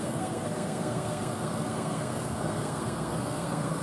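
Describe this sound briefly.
New Holland CS6050 combine harvester at work.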